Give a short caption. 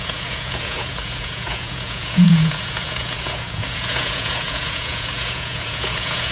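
Shredded mushrooms and onions frying in a nonstick pan with a steady sizzle, a plastic spoon stirring and now and then scraping or tapping the pan.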